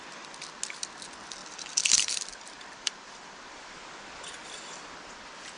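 Steady rush of flowing river water. Over it comes a short burst of crackling, crunching clicks a little before the middle, then a single sharp click about a second later.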